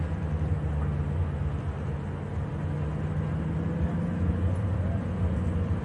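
Lexus SC400 being driven: steady engine drone with road noise, the engine note rising slowly as it gathers speed.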